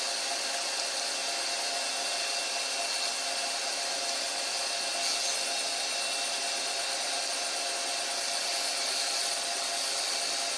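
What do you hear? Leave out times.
Doosan CNC lathe with its spindle running, the chuck turning a workpiece for a tool touch-off, giving a steady whir with several held tones that does not change.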